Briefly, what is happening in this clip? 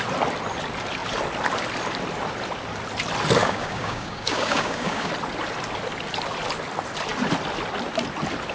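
Swift river water rushing past a kayak.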